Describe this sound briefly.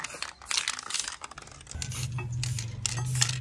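Aerosol spray can of black acrylic lacquer hissing in short bursts as metal armrest brackets are spray-painted.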